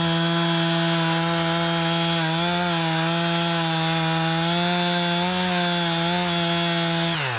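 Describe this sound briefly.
Chainsaw revving up and cutting through a log.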